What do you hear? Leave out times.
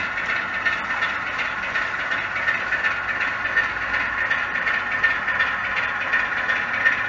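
Model BR Class 25 diesel locomotive with a DCC sound decoder, its small onboard speaker playing a recording of the Sulzer diesel engine running, with light clatter of the wheels on the model track.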